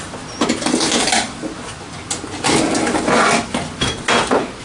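Utility knife slitting the packing tape on a cardboard box, with cardboard rustling and handling noise and a few sharp clicks and knocks, the loudest near the end.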